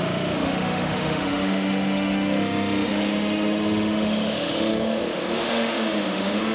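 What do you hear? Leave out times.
Modified pulling tractor's engine running at high revs under full load as it drags a weight-transfer sled.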